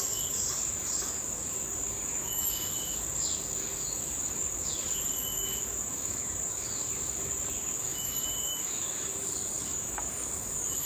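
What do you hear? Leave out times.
Forest insects.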